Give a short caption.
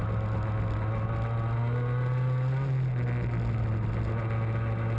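Two-stroke racing kart engine at full throttle, heard onboard, its pitch climbing slowly along the straights.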